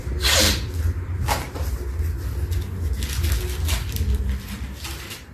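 Rustling and handling noises: several short brushing sounds over a steady low rumble.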